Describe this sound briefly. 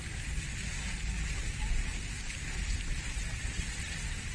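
Steady hissing outdoor ambience with a low, uneven rumble underneath; no clear bird calls stand out.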